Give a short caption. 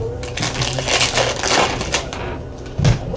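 Plastic trading-card pack wrappers crinkling and tearing as packs are ripped open, in several bursts of rustling, with a few sharp knocks of cards or packs on the table.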